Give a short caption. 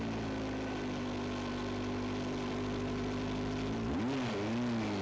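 A vehicle's engine running while driving.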